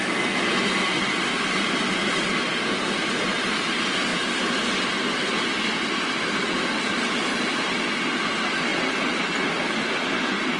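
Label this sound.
steam locomotive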